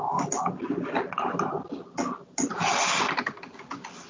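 Typing and clicking on a computer keyboard, irregular keystrokes picked up through a video-call microphone, with a short rush of noise about three seconds in.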